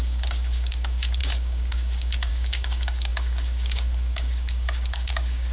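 Stylus tapping and clicking on a tablet as it writes by hand: light, irregular clicks, several a second, over a steady low hum.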